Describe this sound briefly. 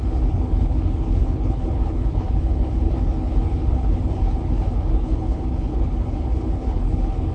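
Steady low drone of a towboat's diesel engines heard from the pilothouse.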